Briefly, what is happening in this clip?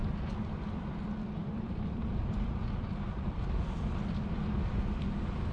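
Steady wind buffeting a bicycle-mounted camera's microphone while riding, with the tyre rumbling over asphalt.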